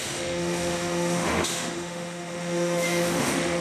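Hydraulic press running, a steady machine hum with hiss, and one short knock about one and a half seconds in.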